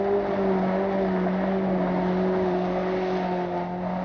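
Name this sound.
car engine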